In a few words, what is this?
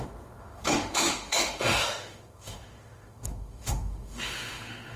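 shock absorber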